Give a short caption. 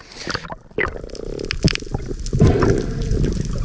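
Water sloshing at the surface.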